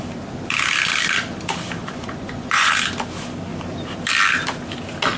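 Handheld tape-runner adhesive dispenser drawn across cardstock with a ratcheting whir, laying adhesive on the back of a piece of cardstock. Four short passes, each under a second, the first already under way at the start, followed by a few light clicks near the end.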